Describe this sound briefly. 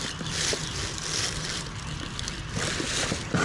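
Plastic DVD and CD cases being handled and sorted.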